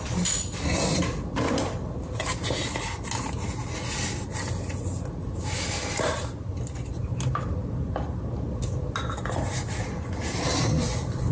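Household handling noises: a jar being handled and twisted open, with rubbing and scattered clicks and knocks, the sharpest a single click about six seconds in.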